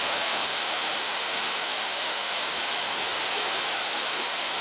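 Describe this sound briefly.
Garden hose spray nozzle sending a steady jet of water onto a gravelly green-roof growing medium of crushed brick and volcanic rock, flooding it.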